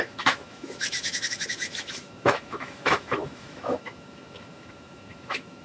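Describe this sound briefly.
A person chewing a mouthful of beef jerky.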